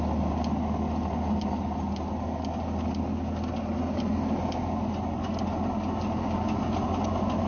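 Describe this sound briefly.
Pickup truck driving slowly, its engine running steadily under a continuous rolling rumble from the road, with faint scattered ticks.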